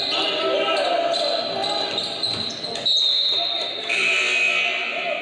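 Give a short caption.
Basketball game sound in a large gymnasium: a ball being dribbled on the hardwood court amid indistinct crowd chatter, all echoing in the hall.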